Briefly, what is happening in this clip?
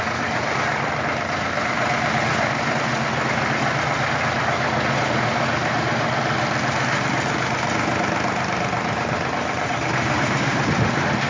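3 hp single-phase blower-type chaff cutter running steadily under load as plant stalks are fed in, chopped and blown out of its chute. The noise is loud and continuous, with no pauses.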